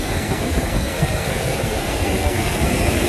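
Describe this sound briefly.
Steady low rumble of a distant SpaceX Falcon 9 rocket climbing after launch, a continuous roar with no distinct tones.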